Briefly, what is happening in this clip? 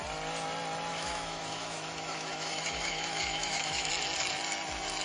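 Gas-powered stick edger running at a steady high speed, its spinning blade cutting the overgrown turf back along a concrete driveway edge.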